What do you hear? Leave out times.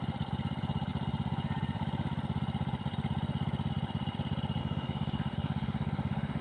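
Motorcycle engine running steadily at low revs close by, with an even, fast low pulsing and no revving.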